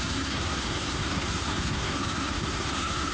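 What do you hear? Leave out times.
Engine-driven band sawmill running and cutting through a teak log: a steady engine drone underneath.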